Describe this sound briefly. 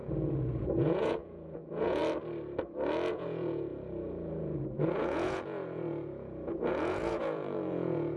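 2024 Ford Mustang GT's 5.0 L V8 through a Corsa Xtreme active cat-back exhaust with a double H-pipe.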